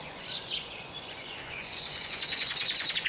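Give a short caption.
Several wild songbirds singing and calling together, a mix of chirps and trills.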